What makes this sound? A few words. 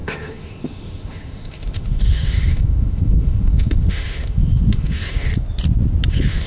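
vegetable peeler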